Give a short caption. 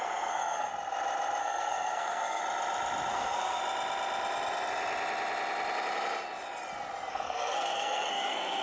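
Radio-controlled 6x6 truck's engine-sound module playing a simulated diesel engine through a small speaker.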